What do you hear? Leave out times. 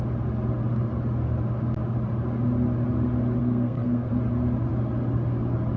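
Steady low hum.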